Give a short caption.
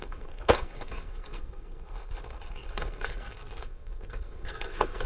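Clear plastic packaging tray and cellophane wrapper crinkling and crackling as they are handled, with a few sharper plastic clicks.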